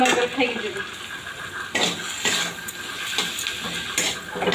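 Steel spatula stirring and scraping broken Maggi noodles frying in oil in a kadai, with scattered clinks and scrapes of metal on the pan over a steady sizzle.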